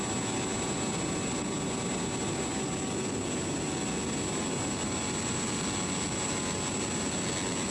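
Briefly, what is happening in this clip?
Radio-controlled model airplane in flight: the motor and propeller hum steadily under a heavy rush of wind over the microphone.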